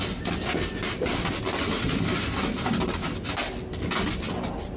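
Ground firework burning, hissing and crackling with scattered small pops.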